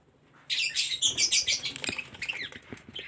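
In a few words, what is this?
budgerigar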